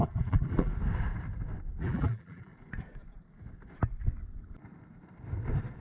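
Handling noise on a chest-mounted action camera: hands knocking, brushing and rubbing against it while working a hook out of a caught fish, with several sharp knocks and a rougher rubbing burst about one and a half seconds in.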